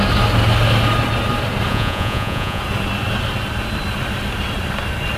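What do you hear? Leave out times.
Norfolk Southern freight train passing in rain, its diesel locomotives giving a steady low rumble over rail and wheel noise.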